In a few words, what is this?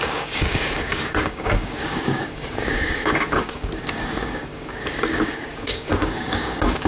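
laptop cover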